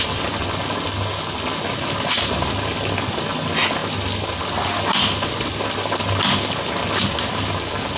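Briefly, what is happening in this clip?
Milkfish simmering in vinegar and cooking oil in a frying pan over a gas flame: a steady sizzling hiss with scattered sharp pops and crackles.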